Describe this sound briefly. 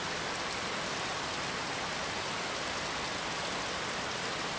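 Steady, even hiss that sounds like rainfall, with a few faint ticks.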